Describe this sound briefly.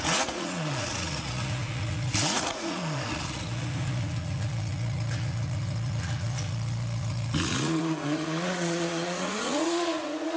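McLaren 720S twin-turbo V8 through an Fi Exhaust valvetronic exhaust system: a quick rev, a steady idle.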